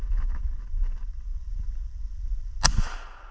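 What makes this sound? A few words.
shotgun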